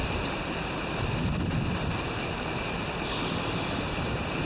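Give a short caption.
Steady rushing ambience by open water, with a few soft low swells.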